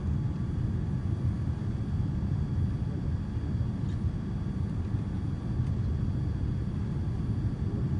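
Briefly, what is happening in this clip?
Cabin noise of a Boeing 787-9 Dreamliner on final approach: a steady low rumble of engines and airflow with a faint steady whine.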